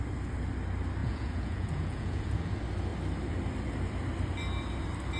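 Diesel locomotive engine running, a steady low rumble. About two-thirds of the way in, a faint, intermittent high ringing starts, a locomotive bell.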